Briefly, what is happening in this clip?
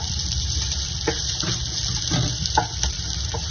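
Chopped garlic and onion sizzling steadily in hot oil in a frying pan as they are sautéed, with light clicks of a wooden spoon against the pan.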